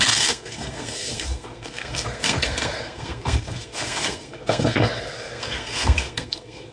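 Paper sachet of vanilla sugar crinkling as it is shaken out over a bowl of flour, then scattered light knocks and rustles of handling, a few strokes spaced about a second apart.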